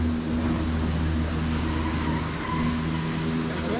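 A car running, with a steady low hum and road noise.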